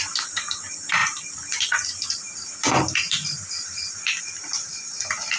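Samosas deep-frying in hot oil in a kadai: scattered crackles and pops over a soft sizzle, with one louder knock about three seconds in as another samosa goes into the pan.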